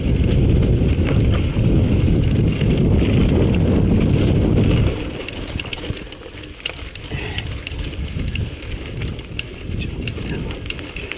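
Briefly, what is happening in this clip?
Chumba VF2 mountain bike ridden fast down a dirt singletrack: tyre roar and rattling over the ground mixed with wind rumble on a helmet-mounted microphone.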